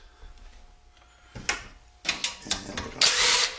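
Cordless drill/driver backing out the bolts of the recoil starter on a Predator 212cc engine. A couple of clicks come first, then two short runs of the drill about two and three seconds in, the second louder.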